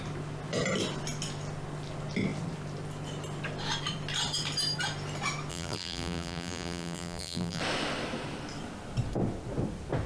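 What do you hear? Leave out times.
A fork clinking and scraping against a plate as someone eats: a series of sharp, irregular clinks over a steady low hum.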